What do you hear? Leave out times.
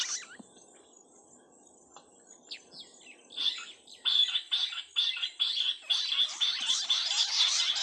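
Bush quails calling.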